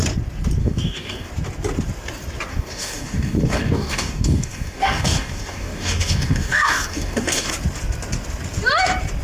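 Children's voices calling out during a game: a few short, high shouts about four and a half, six and a half and eight and a half seconds in, over an uneven low rumble.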